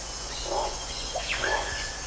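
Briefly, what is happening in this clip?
Rainforest ambience.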